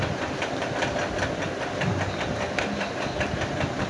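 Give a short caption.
Black plastic spoon stirring chopped vegetables into beaten egg in a plastic bowl.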